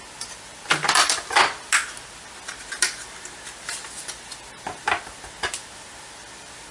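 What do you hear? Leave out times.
A makeup brush tapping and knocking against a powder palette.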